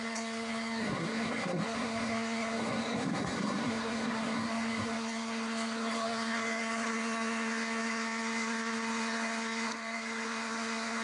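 Hot-air popcorn popper roasting coffee beans: its fan motor runs with a steady hum over a rush of blown air, and the sound drops a little in level about nine and a half seconds in.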